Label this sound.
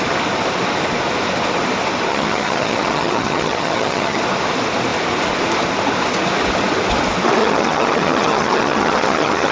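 river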